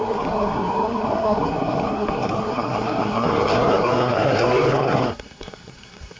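A car approaching on the road, its engine and tyre noise growing steadily louder, then cutting off abruptly about five and a half seconds in.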